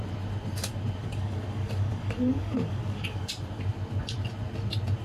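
Mouth chewing slices of mango dipped in shrimp paste, giving scattered short crunching clicks, with a brief hummed vocal sound a little under three seconds in.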